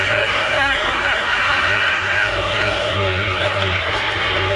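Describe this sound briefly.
Onboard sound of a carburetted 600cc racing motorcycle's engine at race pace, its note stepping with gear changes and sinking in long glides as the bike slows for corners, over steady wind rush.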